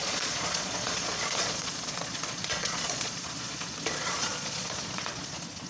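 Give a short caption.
Chopped onions sizzling in hot palm oil in a metal pot as they are stirred; the hissing starts hard and eases off gradually.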